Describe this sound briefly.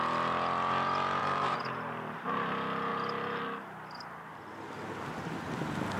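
2019 Ford Mustang GT's 5.0 V8 with active exhaust and a Steeda X-pipe accelerating hard in several pulls, the exhaust note rising in pitch through the gears and breaking at each shift.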